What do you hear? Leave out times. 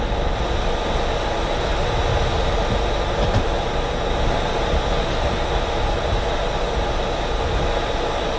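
Steady mechanical hum with a few faint steady tones running through it, unchanging throughout.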